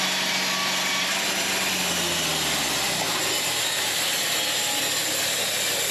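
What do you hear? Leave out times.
Wood-Mizer LT70 Super Wide portable bandsaw mill running steadily on its onboard engine, with a constant hiss over the hum.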